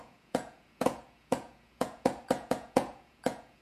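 Drumsticks playing a snare-drum exercise of single strokes and flams, a passage of sharp strokes each with a brief ring, roughly three to four a second with quicker runs in the middle.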